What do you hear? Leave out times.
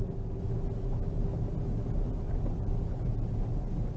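Škoda Superb II's 3.6-litre VR6 engine running steadily at low revs under light load, with a low rumble from the tyres on packed snow, heard inside the cabin.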